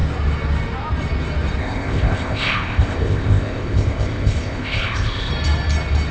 Parade, Pedestrian, Traffic Sound, In the corner of the street
Please turn up the volume a little
Binaural recordings, Sony PCM D100 + Soundman OKM II
Zhongzheng District, Taipei City, Taiwan, February 2014